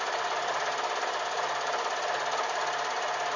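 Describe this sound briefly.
Overlocker (serger) running steadily at speed, stitching through lightweight linen as the fabric is fed under the presser foot.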